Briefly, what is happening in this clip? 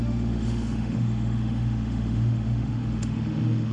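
Stick welder running with a steady low hum.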